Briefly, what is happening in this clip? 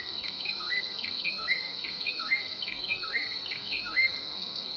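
Steady high-pitched insect drone.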